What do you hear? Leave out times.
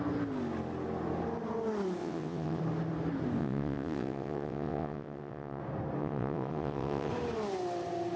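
Race cars passing one after another at speed. Each engine's note drops in pitch as it goes by, several times over.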